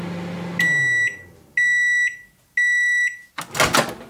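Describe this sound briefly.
Microwave oven finishing its cycle: the running hum winds down.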